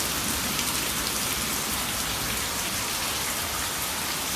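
Steady rain falling during a thunderstorm, an even hiss with no break.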